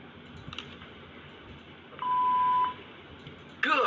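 A single steady censor bleep lasting a bit under a second, starting about two seconds in, blanking out a spoken word.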